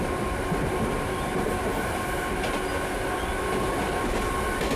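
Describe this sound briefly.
Tobu 10030-series electric train with field-chopper control, heard from inside car MoHa 15663 while running: a heavy rumble with several steady motor and gear tones. A few sharper clacks from the wheels on the track come through.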